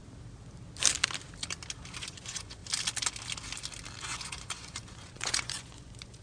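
Paper wrapper around a biscuit sandwich crinkling and rustling in irregular bursts as it is handled, over a low steady hum.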